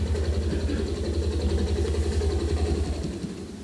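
Helicopter rotor beating in a rapid, steady low thudding that fades out about three seconds in.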